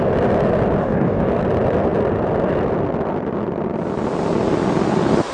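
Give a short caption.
Rocket launch noise: a steady, deep, rushing rumble.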